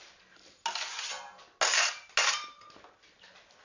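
Steel plastering tools clinking and clattering as they are handled and set down: three sharp metallic clatters, about a second in and then twice more, the last ringing briefly.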